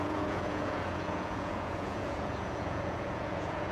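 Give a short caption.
Airbus A300 freighter taxiing, its twin turbofan engines running at low taxi power: a steady rushing hum that swells and fades a few times.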